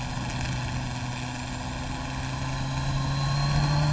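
Motorcycle engine running on the road, its note climbing slowly and getting louder from about halfway through as it gathers revs, over steady wind and road rush.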